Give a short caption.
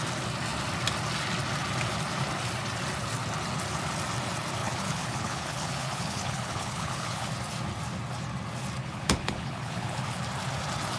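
Kimchi sizzling as it is stir-fried in a frying pan, a steady hiss over a low hum.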